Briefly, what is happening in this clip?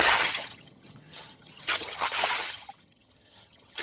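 Long wooden pole pushed through the shallow brine of a salt pan.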